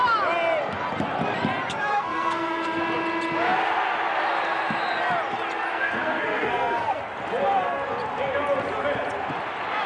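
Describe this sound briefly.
Basketball game sound in a large arena: the ball dribbling on the hardwood court and sneakers squeaking, over steady crowd noise and shouting.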